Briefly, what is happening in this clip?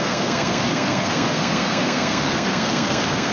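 A normally small creek in flood, running as whitewater rapids: steady, loud rushing of churning water.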